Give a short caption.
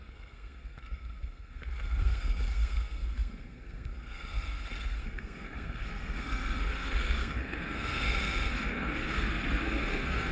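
Skis sliding over snow with a steady hiss, while wind rumbles on the camera's microphone.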